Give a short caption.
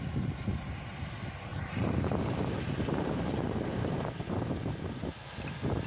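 Aer Lingus Airbus jet airliner's engines running as it taxis past at close range.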